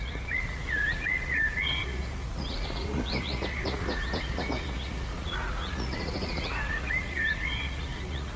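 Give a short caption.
Wild birds chirping and singing.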